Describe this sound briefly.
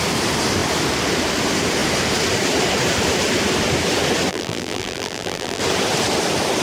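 Waterfall rushing steadily down a rocky burn, a continuous wash of falling water.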